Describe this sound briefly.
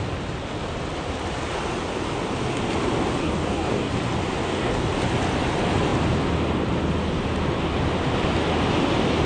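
Ocean surf breaking and washing over a rocky shoreline.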